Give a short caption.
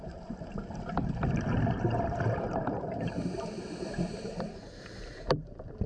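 Muffled underwater noise heard through a dive camera's housing.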